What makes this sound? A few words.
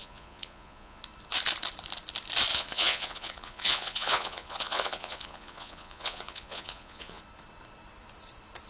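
plastic wrapper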